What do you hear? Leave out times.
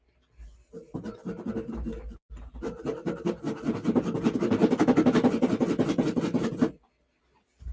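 Paintbrush scrubbing and scratching in paint on a palette, loading it with yellow.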